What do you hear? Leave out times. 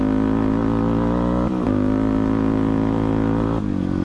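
Yamaha Warrior 350 quad's single-cylinder four-stroke engine, with an aftermarket Rossier exhaust, running under load on the trail.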